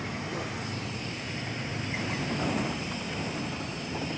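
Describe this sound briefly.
City bus in motion, its engine and road noise heard steadily from inside the passenger cabin.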